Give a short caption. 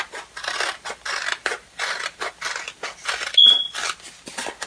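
Scissors cutting, in a run of short snips.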